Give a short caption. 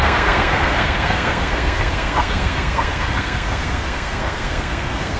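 Freight train running past: a steady rumble of wagon wheels on the rails, with a hiss that fades gradually as the train draws away.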